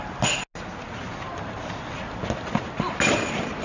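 A few sharp knocks from a football being kicked on an artificial-turf pitch, the loudest near the end, over steady outdoor background noise. The sound drops out completely for a moment near the start.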